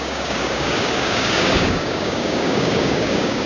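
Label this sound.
ocean surf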